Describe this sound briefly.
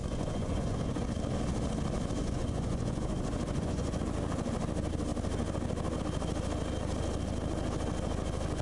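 Tandem-rotor helicopter hovering low overhead.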